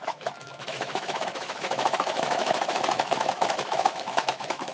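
Dense, rapid crackling handling noise from a squishy toy being worked in the hands. It builds about a second in and eases near the end.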